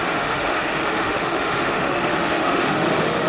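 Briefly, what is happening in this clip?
Turbojet engines of a close formation of Aermacchi MB-339 jet trainers flying over: a loud, steady rushing jet noise.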